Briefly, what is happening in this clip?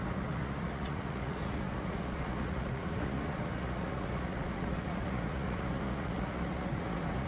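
Furnace blower motor running steadily on fan-only, a dense low hum with air rush. The motor in this 1980s furnace is still shaking on its mount. A few faint light ticks sound over it.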